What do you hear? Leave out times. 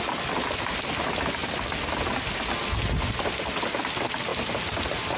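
Heavy rain pouring down on a street and pavement, a steady hiss of falling water.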